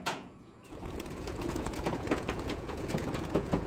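Racing pigeons flapping and clapping their wings as they take off out of the loft: after a single knock, a dense flurry of wingbeats starts about a second in and grows louder.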